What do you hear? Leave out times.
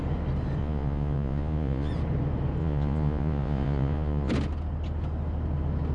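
Peterbilt 362 cabover's diesel engine idling steadily, heard from inside the cab.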